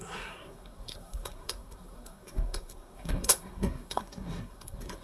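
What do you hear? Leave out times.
Scattered soft taps, slaps and rustles from hands striking each other and brushing the shirt while signing in sign language, over a faint low hum.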